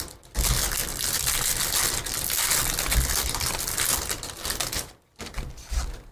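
Thin plastic wrapper of a Panini Absolute football card pack crinkling as it is torn and peeled off the stack of cards, dying down about five seconds in.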